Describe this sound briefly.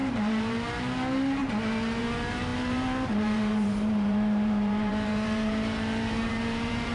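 Mitsubishi Lancer Evolution IX race car's turbocharged four-cylinder engine, heard from inside the cockpit at racing speed. The engine note climbs under acceleration and drops under braking and downshifts, with the pitch jumping at gear changes.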